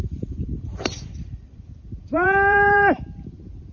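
A golf club strikes a ball about a second in: a single sharp crack. A second or so later comes a louder, flat, held pitched tone with overtones, lasting under a second, from an unseen source.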